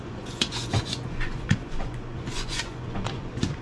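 Chef's knife slicing through smoked sausage on a plastic cutting board: a run of short sawing cuts and taps on the board, about two a second.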